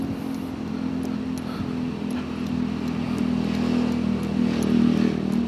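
A small vehicle engine running at a steady speed, getting somewhat louder in the second half, with a few light ticks and rattles over it.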